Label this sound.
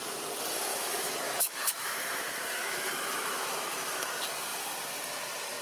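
traffic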